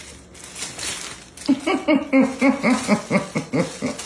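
A person laughing in a quick run of short pitched "ha" pulses, about four a second, starting about one and a half seconds in and running on loudly close to the microphone.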